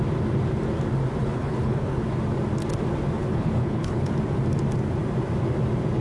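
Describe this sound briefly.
Steady low rumble of road noise heard inside a car cabin while driving at highway speed, with a few faint clicks.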